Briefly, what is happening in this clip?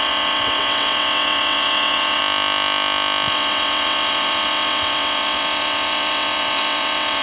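An ASUS X-series laptop's speakers give scattered clicks and short sounds.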